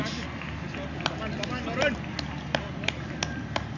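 Voices of people talking at a distance over outdoor background noise, with a steady run of sharp ticks, about three a second, starting about a second in.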